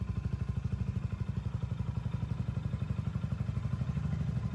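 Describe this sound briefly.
Honda GB350S's air-cooled single-cylinder engine idling through a Moriwaki aftermarket silencer.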